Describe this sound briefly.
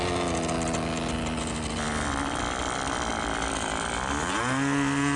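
O.S. 15 LA two-stroke glow engine on a balsa RC plane, idling and taxiing.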